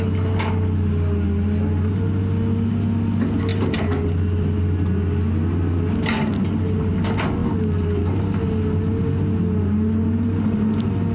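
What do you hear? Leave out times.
Cat 330 excavator running steadily under working load, heard from inside the cab: a constant low engine hum with a higher whine that wavers as the boom and bucket move, and scattered clicks and knocks of dirt and the bucket.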